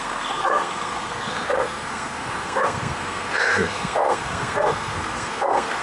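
Meerkats giving short, repeated calls, roughly one a second and a little closer together around the middle, about eight in all.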